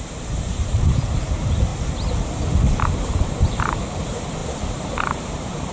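Wind buffeting the microphone in uneven gusts, with three short calls from a small animal in the second half.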